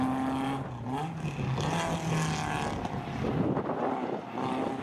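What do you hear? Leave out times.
Historic rally cars' engines revving hard, one car after another, pitch climbing and dropping repeatedly as they shift gears, brake and accelerate out of corners.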